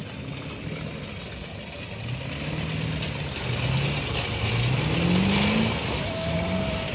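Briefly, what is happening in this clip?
Ford pickup truck's engine revving up and down several times during a burnout.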